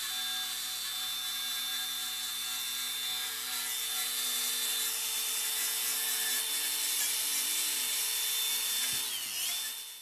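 Angle grinder running steadily with a high whine, its spinning wheel scouring soot and rust off a cast-iron wood-stove panel. Near the end its pitch dips and it winds down to a stop.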